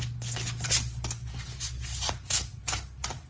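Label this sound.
playing cards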